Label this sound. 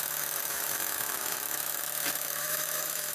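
nitro engine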